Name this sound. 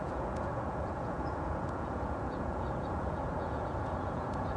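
outdoor ambience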